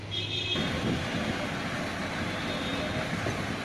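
Belt conveyor carrying fly ash, running with a steady mechanical rumble and low hum. There is a brief high-pitched squeal about half a second in.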